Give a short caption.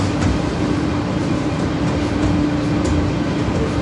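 Steady hum of fast-food kitchen equipment with a constant tone, broken by scattered clicks and knocks of kitchen work.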